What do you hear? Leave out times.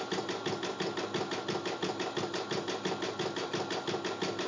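CNY E900 computerized embroidery machine stitching out a design during a test run: a fast, steady rhythm of needle strokes that runs on without a pause as the embroidery arm moves the hoop.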